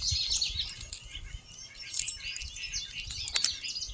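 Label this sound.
songbirds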